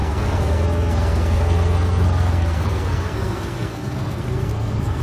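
Small boat's outboard motor running steadily, its pitch wavering a little, easing off about three seconds in, over the wash of water and wind.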